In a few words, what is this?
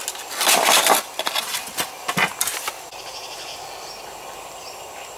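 bamboo poles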